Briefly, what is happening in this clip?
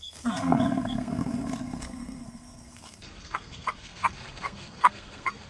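A string of different animal calls, one after another.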